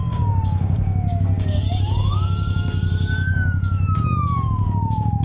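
An emergency vehicle's siren wailing in slow sweeps: the pitch falls for about two seconds, rises quickly, then falls slowly again.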